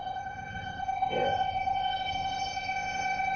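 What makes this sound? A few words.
siren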